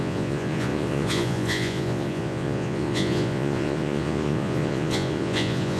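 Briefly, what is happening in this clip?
Metal spatula scraping and clanking against a wok during a stir-fry.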